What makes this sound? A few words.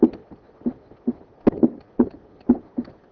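pen tapping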